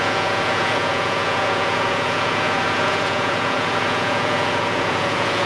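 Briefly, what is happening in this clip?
An engine running steadily at a fire scene, keeping a constant note throughout.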